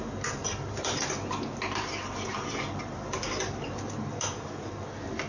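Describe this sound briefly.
Metal spoon stirring and scraping a thick creamy mixture in a ceramic bowl, with irregular light clinks against the bowl.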